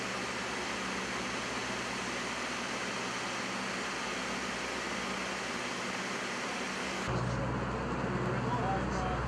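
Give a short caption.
Douglas DC-7's Wright R-3350 radial piston engines and propellers running steadily in flight, heard from inside the aircraft as a loud, constant drone with a low propeller hum.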